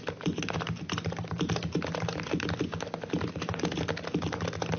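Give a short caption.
Typing on a Realforce 2 PFU Limited Edition TKL keyboard with 45 g Topre electrostatic capacitive switches.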